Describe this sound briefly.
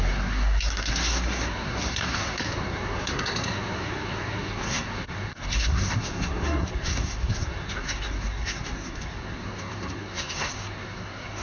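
Metal spray paint cans and metal masks being picked up and set down, clinking and knocking now and then.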